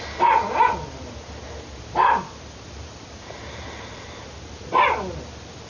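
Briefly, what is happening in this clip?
A dog barking faintly.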